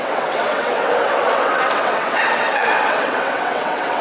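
A dog yipping a few times about halfway through, over the steady chatter of a crowd.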